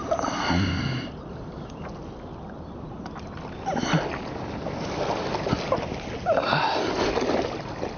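A hooked carp splashing at the water's surface close in as it is brought to the bank, in three bursts separated by short quieter gaps.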